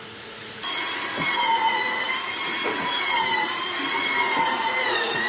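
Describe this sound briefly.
A few knocks as wooden slab pieces are set down on a plastic-covered board, over a steady low hum.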